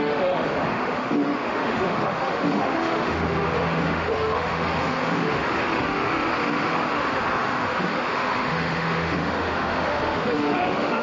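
Street traffic: a vehicle engine idling with a low steady hum that starts about three seconds in, under the voices of people talking.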